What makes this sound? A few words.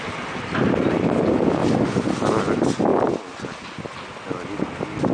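wind noise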